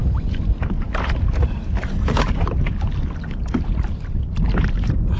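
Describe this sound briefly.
Wind buffeting the microphone over water sloshing around a kayak, with scattered short knocks.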